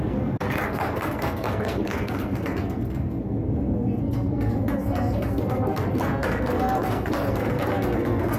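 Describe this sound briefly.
A low, steady rumble of room noise.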